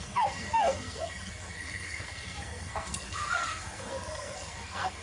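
Newborn puppies squeaking while nursing: two short, high squeaks falling in pitch about half a second in, the loudest sounds, then a few fainter squeaks and whimpers later on.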